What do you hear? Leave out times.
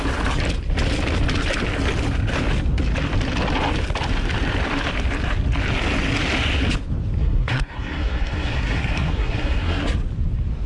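Wind rushing over the microphone and tyre noise as a Merida Big 9 hardtail mountain bike is ridden fast on a dirt trail.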